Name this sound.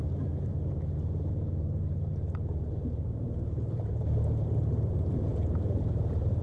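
boat noise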